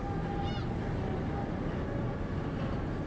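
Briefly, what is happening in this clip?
Steady low rumble of wind on the microphone on the deck of a car ferry under way, over the hum of the ship's engines.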